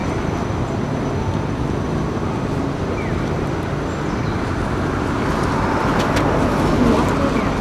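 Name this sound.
road traffic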